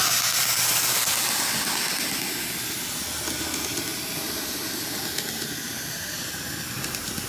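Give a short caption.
KATO N-gauge EF81 300 model electric locomotive, its motor and wheels running on the rails.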